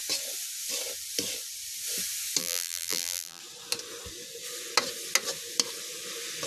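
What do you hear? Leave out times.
Grated coconut and sugar frying in a wok and being stirred with a metal spatula.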